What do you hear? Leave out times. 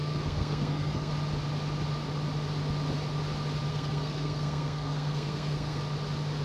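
Motorboat engine running steadily at cruising speed: a constant low hum with a thin higher whine above it, over a steady rush of wind and water.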